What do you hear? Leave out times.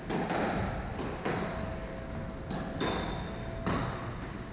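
A squash rally.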